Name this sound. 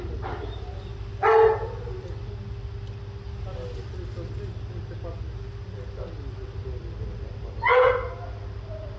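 dog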